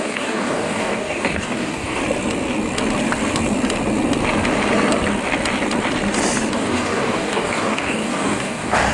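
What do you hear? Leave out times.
Giant Trance E+3 electric mountain bike riding a trail: steady tyre noise with wind rumbling on the microphone, and a few sharp clicks and rattles from the bike.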